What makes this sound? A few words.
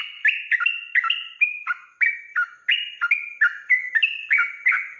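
bulbul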